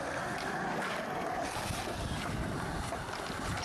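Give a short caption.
Skateboard wheels rolling on smooth concrete, a steady rumble, with several sharp clacks of the board.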